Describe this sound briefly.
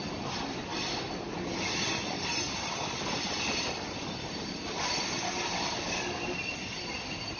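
Passenger train rolling through a canyon, heard from aboard: a steady rumble and clatter of steel wheels on the rails.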